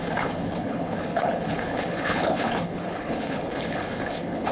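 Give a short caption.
A small cardboard box and its plastic packaging being opened and handled by hand: scattered clicks, taps and crinkles.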